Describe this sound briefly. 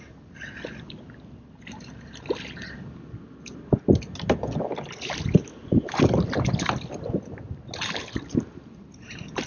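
Water slapping and sloshing against a plastic fishing kayak's hull.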